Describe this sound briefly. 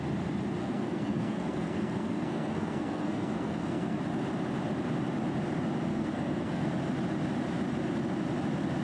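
Heavy truck engine working hard under load on a steep climb.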